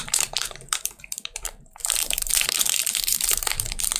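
Foil wrapper of a 1992 Fleer Ultra baseball card pack being torn and peeled open by hand: scattered crackles at first, then dense, steady crinkling from about one and a half seconds in as the wrapper is pulled apart.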